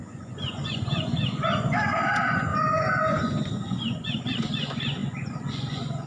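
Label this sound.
rooster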